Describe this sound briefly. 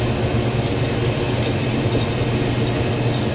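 A steady low hum, with faint scattered clicks and ticks from the metal parts of a turbocharger being handled by hand.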